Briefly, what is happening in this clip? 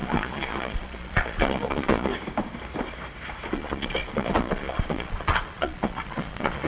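A fistfight in an old film soundtrack: a steady run of punches, thuds and scuffling.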